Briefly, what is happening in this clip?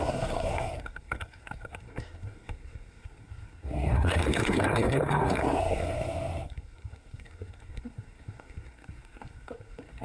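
Diver breathing through a regulator underwater.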